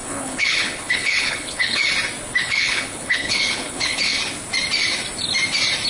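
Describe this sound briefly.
Raccoon chittering.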